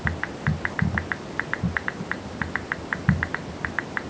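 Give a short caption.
Fast typing on a smartphone's touchscreen keyboard.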